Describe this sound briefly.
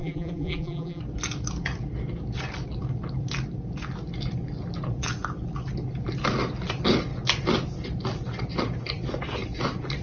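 A person chewing crunchy fried food coated in crushed hot Cheetos, most likely the fried king crab.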